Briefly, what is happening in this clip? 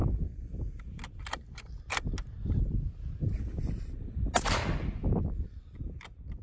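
Suppressed .260 Remington rifle with a 24-inch barrel firing through a Thunder Beast Ultra 7 6.5 mm suppressor.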